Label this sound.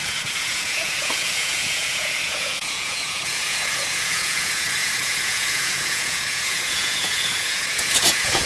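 hand saw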